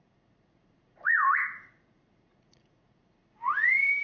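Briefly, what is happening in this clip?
African grey parrot whistling.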